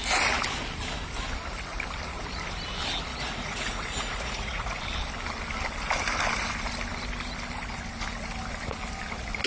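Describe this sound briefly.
Low steady rumble of wind on the microphone.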